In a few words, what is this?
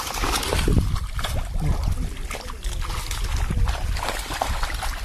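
water splashing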